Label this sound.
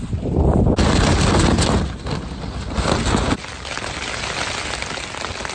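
rain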